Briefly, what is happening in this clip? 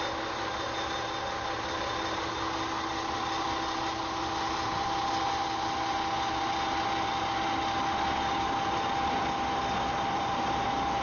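Diesel engine of a Moka Railway Mooka 14 series railcar idling, with a steady whine over the engine's hum.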